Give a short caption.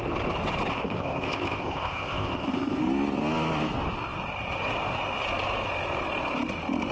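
Enduro motorcycle engines revving hard.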